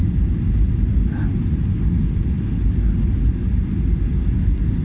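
Airliner cabin noise on final approach: a steady low rumble heard from inside the cabin.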